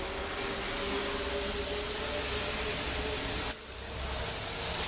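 Steady mechanical running noise with a faint hum, like a machine or engine left running. About four seconds in there is a sharp click, and the noise dips briefly.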